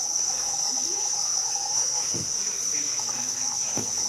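Insect chorus, crickets or the like, keeping up a steady high-pitched trill without a break, with a fainter, lower steady tone beneath it and a couple of soft low knocks.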